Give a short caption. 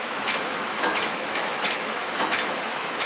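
Horizontal flow wrap machine running.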